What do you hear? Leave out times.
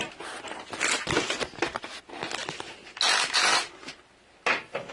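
Handling noises, irregular rubbing and clicks.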